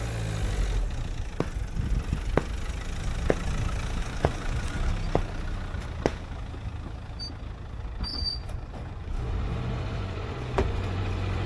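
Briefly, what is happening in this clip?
A car engine running low and steady while the car is manoeuvred up to a small travel caravan's hitch.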